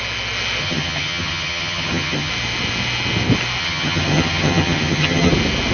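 Wind buffeting the camcorder microphone: irregular low rumbles that grow stronger toward the end, over a steady low hum and hiss.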